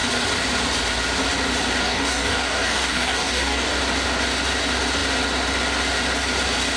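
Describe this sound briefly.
A turbocharged 1152cc Mini A-series four-cylinder engine running on an engine dyno.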